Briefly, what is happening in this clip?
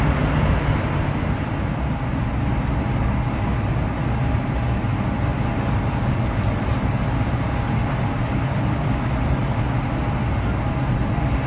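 High-speed train running at speed, heard from inside the passenger cabin as a steady rumble with rushing noise.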